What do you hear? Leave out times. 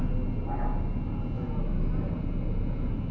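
Steady low drone of a roll-on/roll-off ferry's engines.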